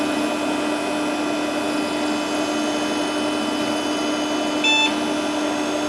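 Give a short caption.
Desktop PC running during its BIOS power-on self-test, a steady electrical and fan hum.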